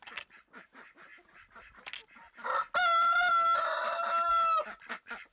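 Rooster crowing once, very loud and close, for about two seconds starting about three seconds in. Around it, a flock of Barred Rock hens clucks and ducks quack in short calls.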